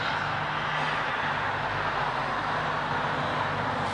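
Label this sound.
machinery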